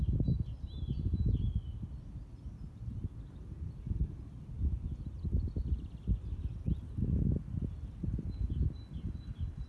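Wind buffeting the microphone in uneven gusts, with small birds chirping repeatedly in the background and a short trill about two thirds of the way through.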